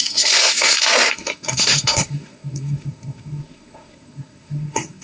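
Foil wrapper of an Upper Deck hockey card pack being torn open and crinkling for about two seconds, then a couple of faint clicks near the end.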